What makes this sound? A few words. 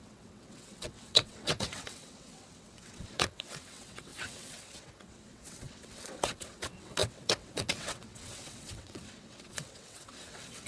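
slime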